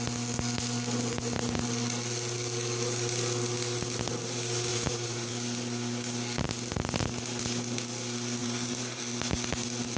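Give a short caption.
Electric arc welding: the arc crackles and sputters over a steady electrical hum from the welding machine.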